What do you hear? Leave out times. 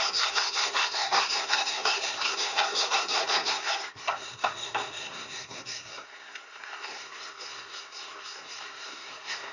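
Hand file rasping across a black threaded pipe fitting clamped in a vise: a few separate strokes.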